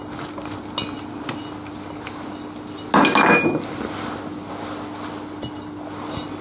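A small dish clinking and knocking against a stainless steel mixing bowl as candied fruit is tipped in, with two sharp ringing clanks about three seconds in and a few light clinks near the end.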